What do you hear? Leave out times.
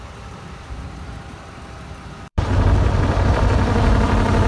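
Vehicle engines in a series of cut-together clips.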